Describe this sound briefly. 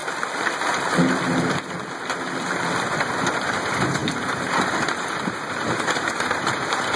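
Rain falling steadily, a dense, even hiss with no let-up.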